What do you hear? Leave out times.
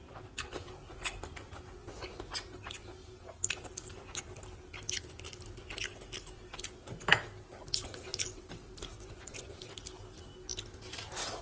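Close-miked eating by hand: fingers mixing mushroom pulao on a plate, with chewing and biting.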